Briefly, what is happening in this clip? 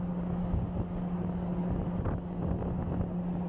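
Steady low drone of an overnight ferry's engines and machinery, heard from inside the ship.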